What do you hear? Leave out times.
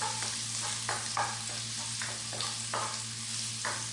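Chopped garlic sizzling in hot olive oil in a frying pan as it browns, with a spatula scraping and knocking against the pan as it is stirred.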